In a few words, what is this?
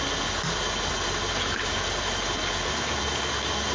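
stand mixer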